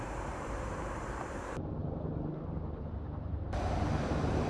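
Outdoor background noise with a steady low mechanical hum, like a distant engine. The background changes abruptly about a second in.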